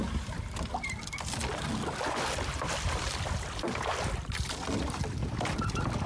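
Small fishing boat on the water at sea, water sloshing against it, with a few knocks, the loudest about three and a half seconds in.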